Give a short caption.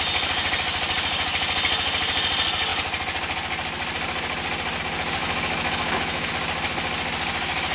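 Sawmill band saw and its drive engine running steadily as a log is fed through the blade: a continuous low mechanical drone with a high, noisy cutting sound over it.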